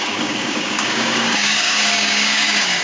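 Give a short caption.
Braun countertop blender running steadily, churning oats, banana and water into a thick shake.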